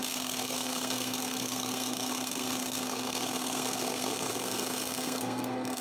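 MIG welding arc from an ESAB Migmaster 250, crackling steadily as a bead is run on a steel chain hook. It strikes about a third of half a second in, stutters briefly near the end and then stops. A steady low hum runs underneath.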